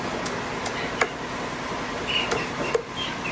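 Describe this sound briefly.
Heavy cleaver chopping through chicken onto a thick wooden chopping block: a few sharp chops.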